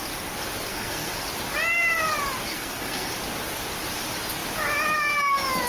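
A domestic cat meowing twice: a short falling meow about two seconds in, then a longer, louder meow that slides downward near the end.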